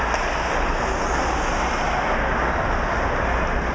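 Steady rushing background noise of an ice hockey arena during play, with a low rumble underneath and no single distinct hit or shout standing out.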